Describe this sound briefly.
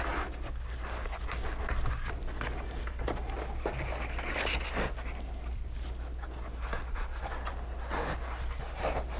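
Insulating boot being worked loose and pulled off a truck battery by hand: soft rustling and scraping with scattered light clicks and knocks, over a steady low hum.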